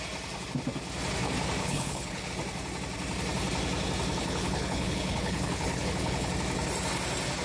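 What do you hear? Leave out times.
Engine-driven homemade bandsaw mill running steadily, its band blade sawing lengthwise through a teak log.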